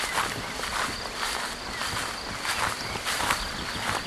Meersburg - Deisendorf - Salem - A day in the wild Bodensee
A sound walk from the city sounds recorded in Meersburg, the choir was recorded in the Basilik of Birnau and the nature noises were recorded in the forest around Deisendorf, Salem and Illmensee, recorded and edited By Maxime Quardon